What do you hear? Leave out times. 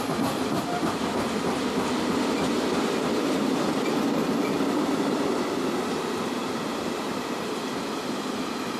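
Freight train of open-top coal wagons rolling past: a steady rumble of steel wheels on the rails.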